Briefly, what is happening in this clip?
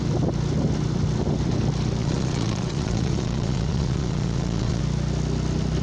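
Engine of the vehicle carrying the camera, running steadily under load as it climbs a hill.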